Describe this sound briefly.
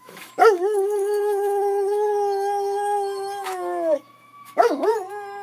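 Dog howling along with a faint, distant siren.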